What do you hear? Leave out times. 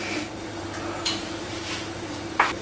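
A small spoon stirring chia pudding in a glass, with a few faint taps and scrapes against the glass.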